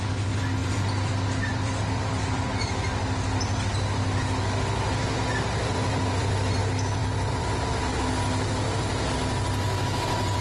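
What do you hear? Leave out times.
Freight train rolling past close by: steady rolling rumble and clatter of railcar wheels on the rails, with occasional short high wheel squeaks.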